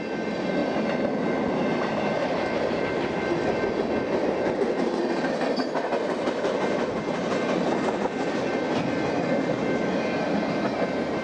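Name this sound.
freight train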